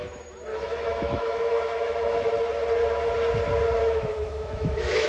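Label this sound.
steam whistle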